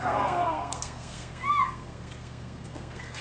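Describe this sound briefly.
Children's high squeals and excited shouts during a backyard water-gun fight: several short cries that rise and fall in pitch.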